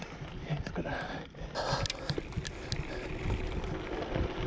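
Mountain bike rolling downhill on a dry dirt singletrack: the tyres crunch over loose dirt and the bike gives irregular clicks and rattles over the bumps. There is a short lull about one and a half seconds in.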